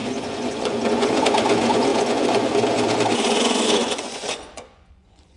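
Cordless drill turning a 1¾-inch hole saw slowly through the sheet-steel firewall, the teeth chattering steadily as it cuts a half-circle notch above the master cylinder opening. The cutting stops suddenly about four and a half seconds in, with the hole cut through.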